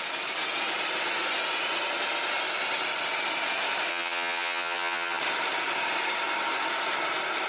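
A yellow DeWALT cordless drill spinning a lawnmower blade up to speed on a balancing shaft, the drill's motor and gears whirring and rising in pitch, with the rush of the spinning blade. Partway through, the drill is taken off and the blade spins freely, and there is a light knock near the end.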